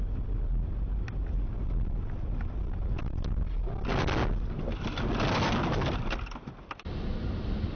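Car driving on a snowy road, heard from inside through a dash camera: a steady low engine and road rumble with a few sharp clicks. From about four seconds in comes a loud, noisy crunching stretch lasting about two and a half seconds, as the car closes on a stopped car ahead, typical of a collision or a slide. It breaks off suddenly near the end.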